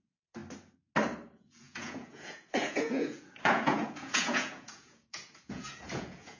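Loud rustling, shuffling and knocking noises, with sudden starts about one and three and a half seconds in.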